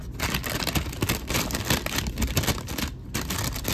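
Crinkle-cut paper packing shred and paper wrapping rustling and crinkling as items are handled in a cardboard box, in a dense run of crackles with a short pause about three seconds in.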